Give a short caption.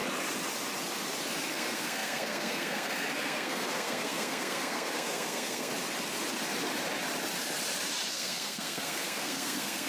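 Snowboard sliding and scraping over firm snow, a steady hiss that swells briefly a few times as the board turns, with wind buffeting the microphone.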